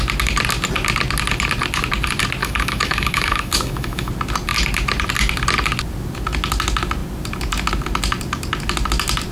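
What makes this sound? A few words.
mechanical keyboard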